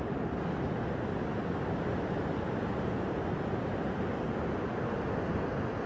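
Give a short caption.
Steady, loud rush of a flash flood: a torrent of muddy water and debris pouring down a river valley after a glacier break.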